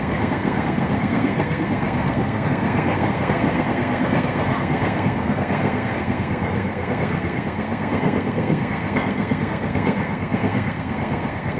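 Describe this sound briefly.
Running noise of an LHB passenger coach at speed, heard from its window: a steady rumble of wheels on rail with a clickety-clack.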